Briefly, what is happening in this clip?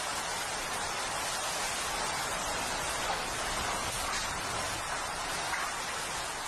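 Hurricane-force wind and driving rain: a steady, dense rush of noise.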